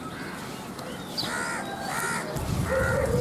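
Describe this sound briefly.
Birds calling in short, repeated calls in quick runs, with fainter high chirps among them.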